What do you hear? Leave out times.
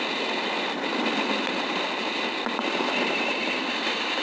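Steady rush of air past the camera during paraglider flight.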